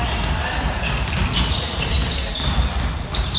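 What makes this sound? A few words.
buzzer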